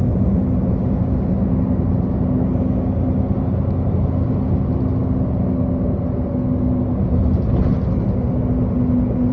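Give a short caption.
Bus running along the road: a steady engine drone over tyre and road noise, the engine note drifting slightly up and down.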